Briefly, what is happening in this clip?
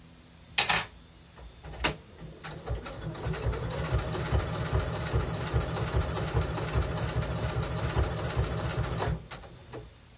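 Sewing machine stitching appliqué onto a towel.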